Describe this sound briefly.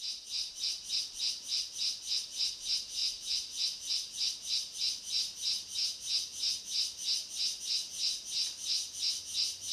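Night forest insects.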